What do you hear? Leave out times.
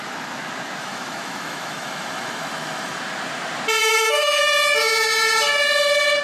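Rescue helicopter's turbine engines starting up: a rushing noise with a faint rising whine, growing steadily louder.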